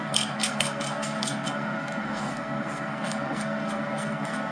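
Light metallic clicks and scraping of a steel nut and bolt being handled and turned by hand, mostly in the first second, over a steady low hum.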